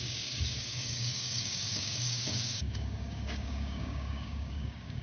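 Food sizzling steadily in a frying pan for about three seconds. It cuts off abruptly to a low wind rumble on the microphone while riding a bicycle.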